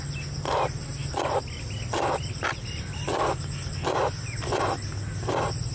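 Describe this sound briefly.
Kitchen knife chopping fresh coriander on a wooden cutting board.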